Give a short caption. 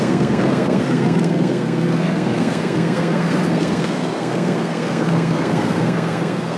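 Center-console boats running fast on open water: wind buffets the microphone and water rushes off the hulls throughout.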